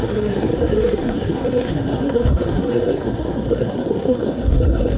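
Just-boiled water in a double-walled Cosori electric kettle, still bubbling faintly after the kettle has switched itself off at the boil. Two soft low thumps come about two and four and a half seconds in.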